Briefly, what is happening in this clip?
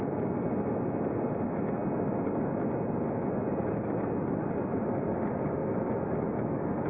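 Airbus A320's engines at take-off thrust heard from inside the cabin during the take-off roll: a loud, steady roar.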